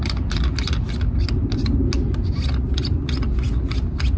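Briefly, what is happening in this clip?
A quick, irregular run of small clicks and scrapes over a low rumble: the oil catch can being worked loose and unscrewed from the engine bay to check the oil it has caught.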